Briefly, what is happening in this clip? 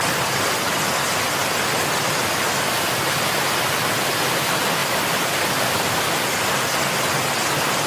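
Waterfall: a steady rush of falling water, an even hiss with little low rumble, unchanging throughout.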